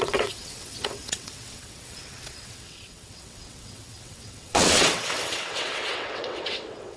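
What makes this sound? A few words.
rifle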